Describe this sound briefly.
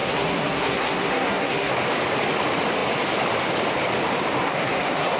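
A shallow mountain stream rushing over smooth bedrock in a small cascade, a steady even rush of water.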